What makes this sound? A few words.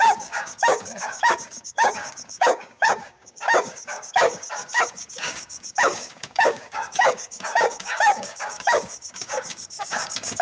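dog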